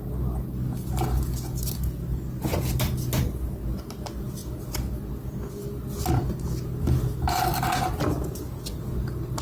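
Small plastic clicks and knocks as foam-tyred plastic wheels are pressed onto the axle shafts of a small gearbox motor and handled, the loudest knock about six seconds in and a quick cluster of clicks around eight seconds. A steady low hum runs underneath.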